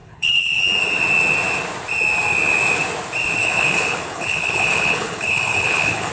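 A pace whistle blown in long, evenly repeated blasts, about one a second, starting about half a second in, over the splashing of many paddles driving through the water. The whistle sets the paddling stroke rhythm for a crew in a long Khmer ngo racing boat.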